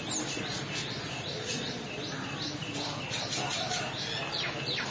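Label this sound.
songbird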